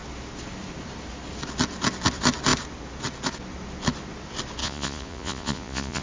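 Felting needle stabbing into a wool felt cat face. A run of short crisp pokes starts about one and a half seconds in, five in quick succession, then they come sparser and more spaced out.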